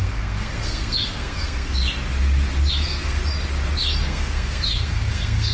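Birds chirping in short, high notes, several times a second and irregularly spaced, over a steady low rumble.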